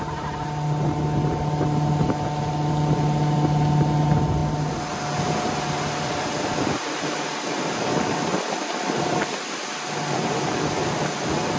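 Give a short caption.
Small motorboat's engine running at cruising speed with the rush of water along the hull.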